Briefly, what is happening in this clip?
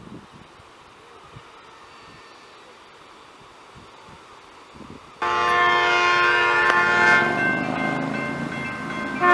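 Train horn at a level crossing.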